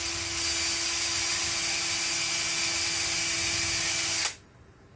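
DeWalt cordless drill spinning a brass wire brush against the brass head of an old 12-gauge shotgun shell to polish it. It runs at a steady speed with a steady hum, then stops suddenly about four and a half seconds in, followed by a couple of light clicks.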